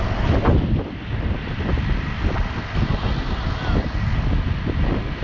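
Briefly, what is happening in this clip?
Rollback tow truck's diesel engine idling steadily, with gusts of wind buffeting the microphone.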